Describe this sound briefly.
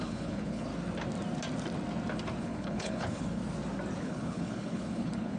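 JCB 3DX Super backhoe loader's diesel engine running steadily under digging load. A few sharp knocks come through.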